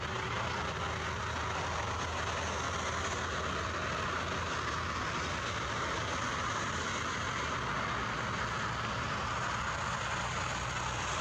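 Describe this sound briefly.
Boeing 767-300 freighter's twin GE CF6-80C2 turbofans running at taxi power as the jet rolls along the taxiway: a steady, unbroken jet engine noise.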